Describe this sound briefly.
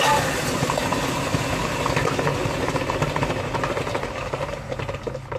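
A freshly cast, still-hot copper-zinc bronze ingot being quenched in water.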